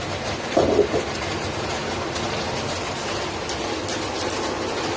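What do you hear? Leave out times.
Water bubbling steadily in a steel stock pot with chicken pieces in it, a continuous hiss, with a few sharp clinks of metal tongs against the pot.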